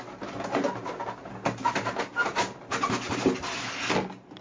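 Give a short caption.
Cardboard packaging of a DJI Phantom 3 Standard box being opened by hand: the lid scrapes and rustles as it slides off.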